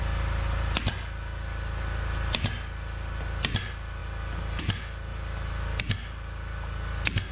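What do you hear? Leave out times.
Pneumatic brad nailer firing nails into wooden trim.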